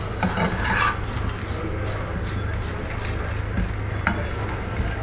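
Moong dal dosa frying in a nonstick pan with a steady faint sizzle, while a slotted spatula scrapes under it and folds it over, loudest about half a second in, and taps once against the pan later on.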